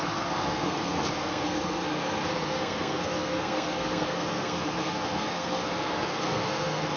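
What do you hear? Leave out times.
A steady machine-like hum, with constant tones held under an even rushing noise.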